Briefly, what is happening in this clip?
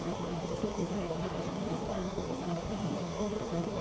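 Propane hand torch burning steadily into a small gas kiln: a constant hiss with a low hum underneath.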